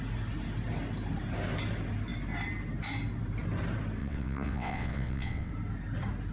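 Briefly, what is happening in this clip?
Glass stirring rod clinking against the side of a glass beaker while stirring liquid: a scatter of light clinks.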